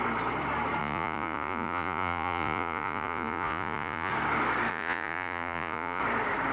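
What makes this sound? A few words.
truck engine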